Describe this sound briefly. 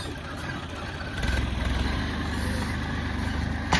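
Diesel engine of a John Deere tractor with a front-end loader running under load while the loader digs and lifts soil.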